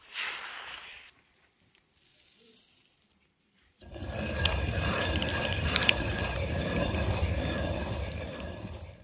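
A faint rustle of wheat grains under fingers, then about four seconds in a stone hand quern starts grinding grain: a steady, low grinding scrape of the turning upper millstone on the lower one, which stops just before the end.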